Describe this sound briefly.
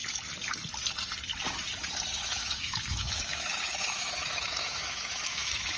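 Stream water running and trickling steadily.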